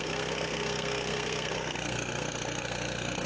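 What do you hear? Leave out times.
Small petrol engine of a portable fire motor pump running steadily under load.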